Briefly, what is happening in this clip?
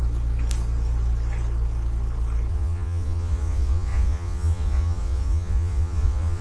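Car driving slowly along a paved road: a steady low engine and road rumble.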